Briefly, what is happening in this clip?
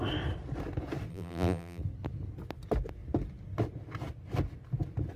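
Irregular clicks, taps and rustles of hand work under a car dashboard: a screwdriver and plastic wiring connectors knocking against the air-conditioning evaporator housing while a manual thermostat is being fitted.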